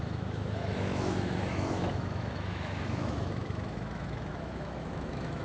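Steady low hum of the vehicle's engine while driving along a road, with a louder rushing sound that swells and fades about one to two seconds in.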